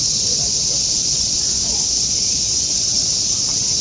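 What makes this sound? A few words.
cicada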